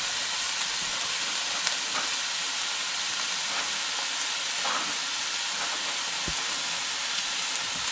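Flaked halibut and chopped onion sizzling in oil in an enamelled pan over medium heat: a steady frying hiss with a few faint ticks.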